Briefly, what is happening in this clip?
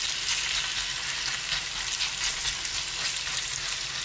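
A spoon stirring and scraping in a small glass bowl as a seasoning sauce is mixed.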